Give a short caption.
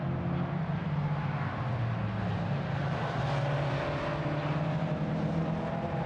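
Nissan S15 Silvia's engine driven hard, its pitch rising and falling with throttle and gear changes.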